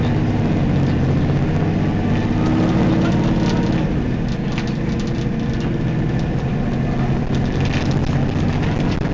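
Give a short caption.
Mercedes-Benz Citaro city bus's rear-mounted engine idling steadily while the bus stands still: a loud, even hum with a few faint clicks.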